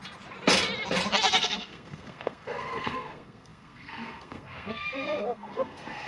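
Goats bleating, several calls, the loudest about a second in, as they wait to be fed.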